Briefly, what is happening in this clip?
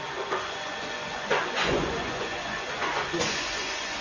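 Large-format 3D printer running.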